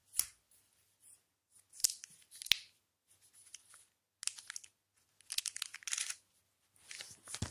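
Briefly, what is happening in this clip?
Plastic protective wrap on a new smartphone being handled and pulled off: scattered clicks and rustles.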